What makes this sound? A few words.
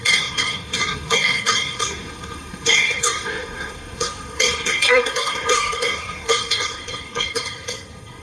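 cowbell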